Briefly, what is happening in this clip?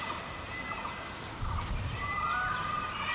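Forest ambience.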